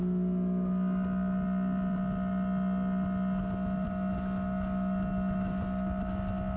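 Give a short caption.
Kawasaki side-by-side engine running at road speed.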